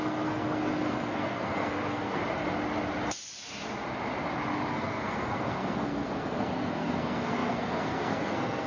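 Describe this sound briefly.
Steady running noise of a moving vehicle.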